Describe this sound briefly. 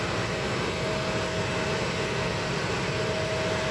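Jet engines of an Airbus A320 idling as it taxis: a steady rumble and hiss with a steady hum-like tone.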